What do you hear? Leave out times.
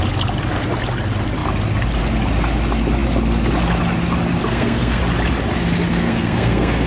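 A boat engine's low steady drone over sea water sloshing and wind noise.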